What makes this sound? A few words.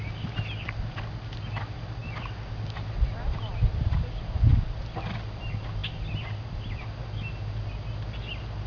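horse hooves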